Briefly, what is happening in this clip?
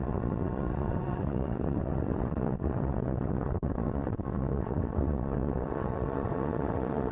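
Two-stroke racing kart engines at speed.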